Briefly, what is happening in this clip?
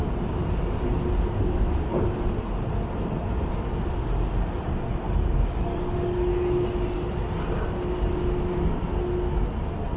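Large car ferry's engines and propeller wash: a steady low rumble with churning water as the ship manoeuvres away from the quay. A faint steady hum comes and goes.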